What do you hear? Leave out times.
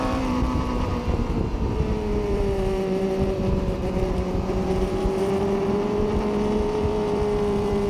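Onboard sound of a sportbike engine running hard at high revs. The pitch falls, holds.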